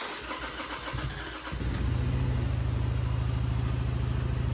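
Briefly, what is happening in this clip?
Harley-Davidson Sportster's V-twin engine being started. A short whine comes as the ignition is switched on.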